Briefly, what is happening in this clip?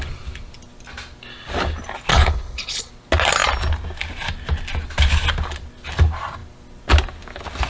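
Small metal hand tools clinking and rattling in a plastic tool case as they are sorted through for the right size.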